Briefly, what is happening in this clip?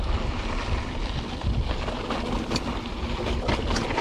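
Mountain bike riding down a dirt trail: wind buffeting the microphone, tyre noise on the dirt, and the frequent clatter and rattle of the bike over bumps.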